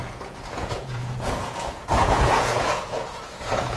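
A studded fat-bike tyre being pulled off its rim by hand: rubber rubbing and scraping against the rim, loudest for about a second from two seconds in, with a sharp knock near the end.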